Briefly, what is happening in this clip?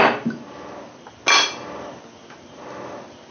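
Kitchen utensils clinking and knocking against dishes.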